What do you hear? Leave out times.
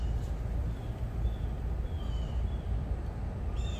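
A bird giving short chirping calls several times over a steady low rumble.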